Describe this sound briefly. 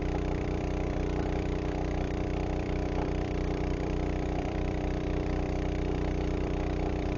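Small petrol-engine water pump running at a steady, even speed, pumping drilling mud through its hose during borehole drilling.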